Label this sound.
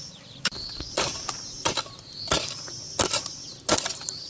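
hoe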